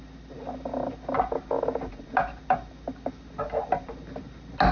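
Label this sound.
knife chopping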